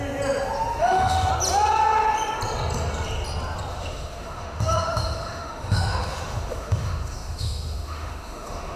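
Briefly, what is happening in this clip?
Basketball being dribbled on a hardwood gym floor amid scattered shouts from players and spectators.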